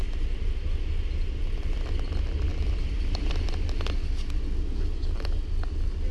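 Steady low rumble of a car ferry under way, heard from its open upper deck with wind buffeting the microphone, and a few sharp clicks about three to four seconds in.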